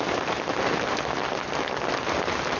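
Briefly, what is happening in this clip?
Steady rain falling: a dense, even hiss of drops hitting hard surfaces.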